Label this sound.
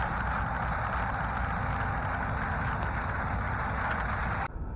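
combine harvester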